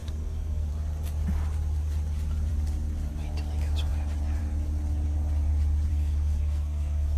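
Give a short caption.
A steady low rumble with a faint, even hum over it, and no clear words.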